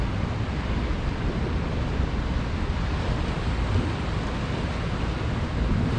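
Sea swell washing against rocks, a steady wash with wind buffeting the microphone.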